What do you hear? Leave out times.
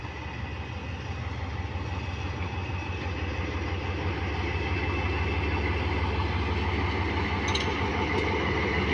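Class 743 diesel locomotive running with a steady low engine hum, growing louder as it approaches.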